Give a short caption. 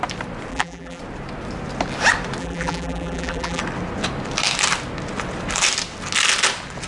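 A nylon rifle-stock cheek pad being handled: fabric rustling and scraping, with small clicks. There are several short rasps as its pocket closure is worked open.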